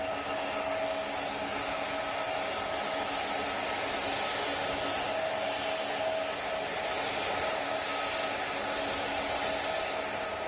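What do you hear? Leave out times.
Jet airliner engines running steadily: an even rushing noise with a steady whine held through it.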